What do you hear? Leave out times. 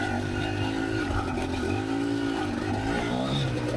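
Kamax KMX 250MT two-stroke dirt bike engine running at low revs.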